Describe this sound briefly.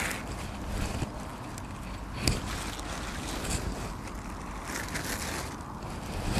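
Wind buffeting the microphone, with a rushing wash of river water behind it. A plastic bag rustles now and then, and there are about half a dozen sharp knocks.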